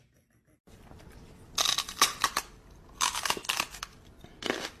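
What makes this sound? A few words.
crunching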